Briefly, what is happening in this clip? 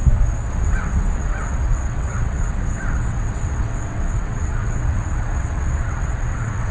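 Outdoor ambience: a low wind rumble on the microphone, a steady high insect chorus, and birds calling.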